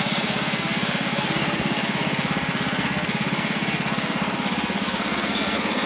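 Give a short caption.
Gas engine of a Norwood LumberMate LM29 portable bandsaw mill running steadily.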